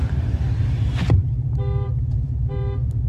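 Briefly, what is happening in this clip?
Muffler-deleted Chevrolet Silverado 6.2-litre V8 idling at a standstill.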